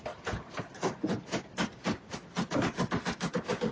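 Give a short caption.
A freshly landed dorado (mahi-mahi) thrashing on wooden cockpit grating, its tail drumming on the slats in rapid, irregular flurries of taps.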